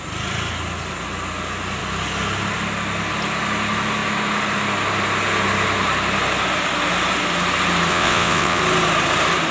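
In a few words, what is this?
tractor engine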